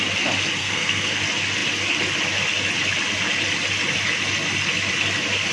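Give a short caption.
Steady running and splashing water from the inflow of a recirculating fish-tank system, pouring into the tank, with a low steady hum underneath.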